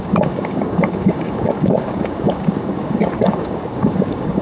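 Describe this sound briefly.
Geothermal vent bubbling.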